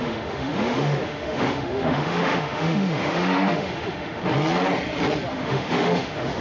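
Fuel-burning engine of a radio-controlled aerobatic model plane in flight, its pitch rising and falling again and again as the throttle changes through the manoeuvres, with surges every second or so.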